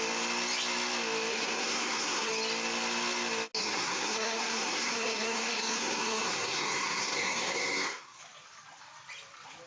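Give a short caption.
Mini car tyre-inflator air compressor running steadily as it feeds an airbrush.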